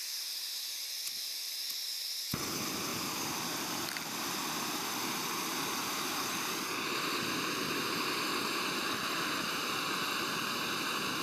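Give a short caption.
Small backpacking gas canister stove being lit.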